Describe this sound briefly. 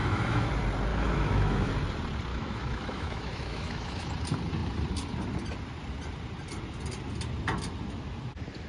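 A Mahindra 4x4's engine revving up and driving off.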